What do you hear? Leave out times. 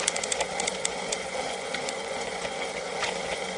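Steady hum and rattle from a rear-facing Cycliq bike camera on a road bike.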